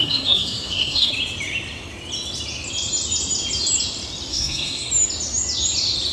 Thuin, Belgique - Birds in the forest
Common Chaffinch solo, European Robin, Eurasian Blackcap, a solitary Sparrow.
Thuin, Belgium, June 2018